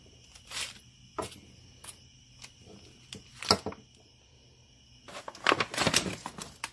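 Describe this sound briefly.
Crickets chirring steadily.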